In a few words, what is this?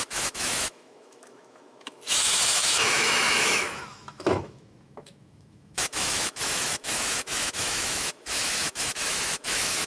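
airbrush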